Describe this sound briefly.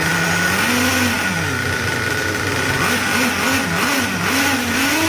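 4.8cc two-stroke nitro glow engine of an FS Racing 31801 1/8-scale monster truck running with its wheels off the ground. It idles with repeated throttle blips that send the revs up and back down several times.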